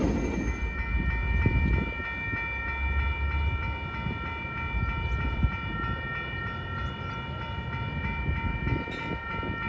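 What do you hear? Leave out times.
Railroad grade-crossing bells ringing steadily while a Union Pacific freight train approaches.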